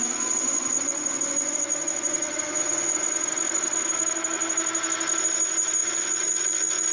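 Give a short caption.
Metal lathe drilling into a spinning workpiece with a large twist drill.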